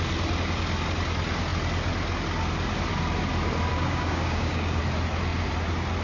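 Street traffic: motor vehicles running on a city road, a steady low engine rumble under a wash of road noise.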